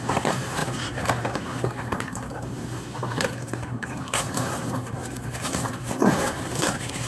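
Plastic shrink wrap being picked at and peeled off a DVD case: faint crinkling with scattered small clicks.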